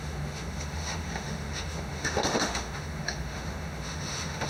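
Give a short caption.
Cardboard packaging handled by hand: scattered light clicks, knocks and rustles as a small accessory box is opened and its black insert slid out.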